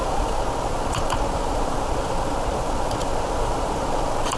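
Computer mouse clicks over a low steady room hum: a single click about a second in, then a quick double click near the end.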